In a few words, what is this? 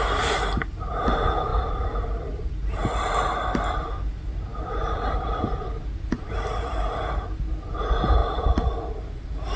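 breathing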